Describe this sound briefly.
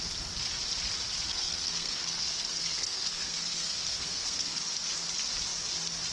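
Heavy rain falling steadily on roofs and paving, an even hiss, with a few brief low bumps.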